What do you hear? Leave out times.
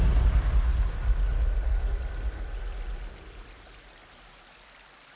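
Water of a small stream cascading over rocks, a steady rush with a deep rumble.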